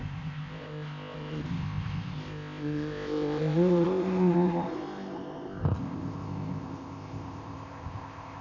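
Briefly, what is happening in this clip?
Mercedes-Benz CLA 45 AMG's turbocharged 2.0-litre four-cylinder engine accelerating.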